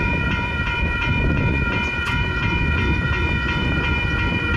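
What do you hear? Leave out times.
Railroad grade-crossing warning bell ringing steadily over the rumble and clatter of the last cars of an intermodal freight train.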